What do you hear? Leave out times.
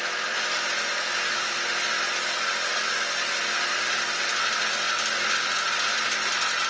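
Vertical milling machine running steadily, its cutter taking a skim cut across the glued-on bronze of a shaper rocker arm.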